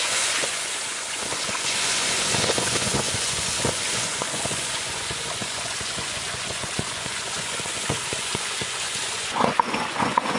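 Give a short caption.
Hot iron bloom hissing and steaming where it sits in shallow running water.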